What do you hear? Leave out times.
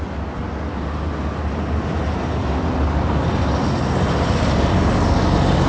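City street traffic.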